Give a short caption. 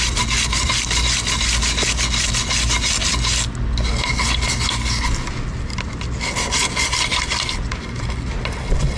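Rapid, continuous scraping and rubbing of a tool against old paint on antique mortise lock hardware as the paint layers are stripped off, with a couple of short pauses.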